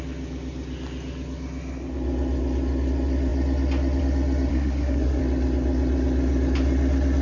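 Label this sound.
car engine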